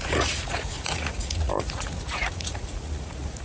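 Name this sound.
reindeer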